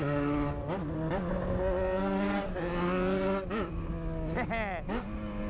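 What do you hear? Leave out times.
Yamaha XJ6's 600 cc inline-four engine running while riding, its pitch climbing gradually with several short dips as the throttle is eased off and reopened.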